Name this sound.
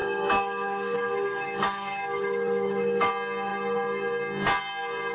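church bell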